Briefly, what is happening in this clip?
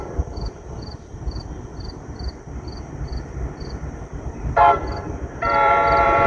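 An approaching Metro-North commuter train's horn sounds two long blasts, a short one and a long one, the standard grade-crossing signal.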